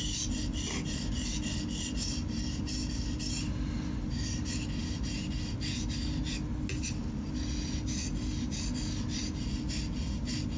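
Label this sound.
knife sharpening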